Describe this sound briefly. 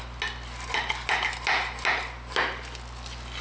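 Steak knife and fork cutting through a seared T-bone steak on a plate.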